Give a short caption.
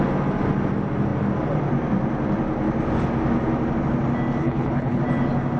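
Mitsubishi Fuso PDG-AA273KAN city bus heard from inside the cabin while driving: a steady diesel engine and drivetrain hum with road noise.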